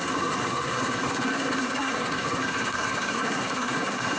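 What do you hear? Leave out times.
CR926 common rail test bench running, its motor-driven high-pressure pump at 800 rpm holding 160 MPa rail pressure while a Bosch 0445120224 common rail injector fires for the full-load fuel-delivery (VLI) measurement. A loud, steady mechanical din with several steady tones.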